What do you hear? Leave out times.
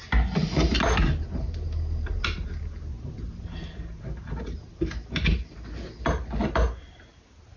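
Printed plastic kit parts and a Hi-Capa airsoft pistol being handled and fitted together by hand: scattered clicks and knocks.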